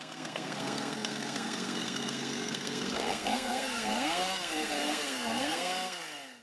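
Gas chainsaw revved up and cutting into a log. It runs steadily at first, then its engine pitch swells and sags several times as the chain bites into the wood, and it stops abruptly near the end.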